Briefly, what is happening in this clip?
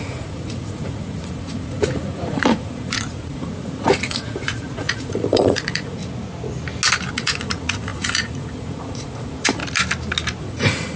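Metal Fight Beyblade tops spinning in a plastic stadium, with a faint steady hum under sharp clacks as they strike each other and the stadium wall.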